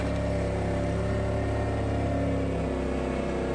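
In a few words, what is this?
forklift engine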